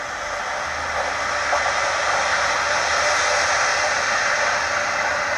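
Steady, loud hiss with no distinct events; it drops a little in level a moment in, then holds even.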